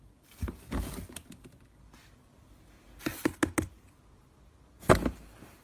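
Plastic swing lid of a kitchen bin knocking and clattering in four short bursts as a cat moves on and inside the bin, pushing the lid.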